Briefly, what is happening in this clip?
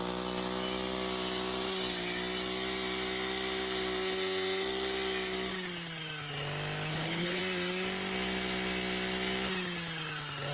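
Stihl FS 560 C-EM brushcutter's two-stroke engine running at full throttle, its pitch dipping several times as the carbide-tipped circular saw blade bites into sapling trunks.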